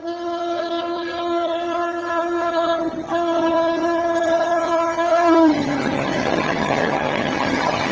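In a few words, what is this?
train horn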